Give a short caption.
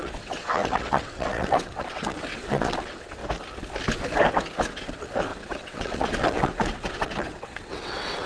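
Mountain bike ridden fast down a dirt trail: tyre roar over the dirt with a continuous run of irregular knocks and rattles from the bike over bumps.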